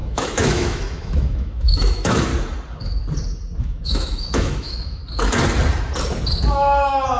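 Squash rally: the ball strikes rackets and the walls about once a second, each hit ringing in the enclosed court, with short high squeaks of shoes on the wooden floor between the hits. Near the end comes a longer pitched squeal.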